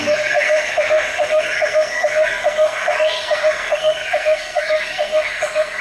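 Ultrasound Doppler fetal heartbeat, faint and regular, at about two and a half beats a second, in line with the machine's fetal heart rate reading of 160 bpm.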